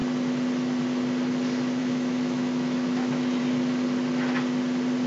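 Steady electrical hum with a faint hiss underneath, unchanging throughout: background noise of the recording setup.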